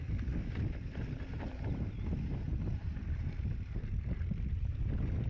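Wind buffeting a GoPro's microphone on a downhill mountain bike run, with the Giant Trance full-suspension bike's tyres rumbling over the dirt trail and many quick rattles and knocks from the bike over rough ground.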